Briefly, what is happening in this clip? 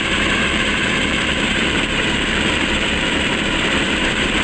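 Class 20 diesel locomotive's engine idling, a loud, steady running sound that does not change.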